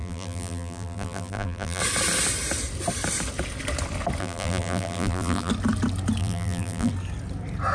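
Hot liquid poured from a steel pot through a fine mesh sieve into a glass bowl, trickling and splashing, with sharp clinks of metal against glass. A bird calls near the end.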